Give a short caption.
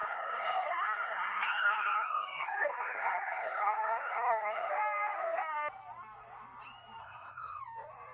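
Two huskies howling together in long, wavering, overlapping howls.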